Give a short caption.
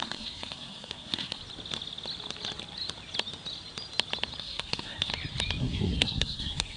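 Riverside ambience: small birds singing in the bank-side trees.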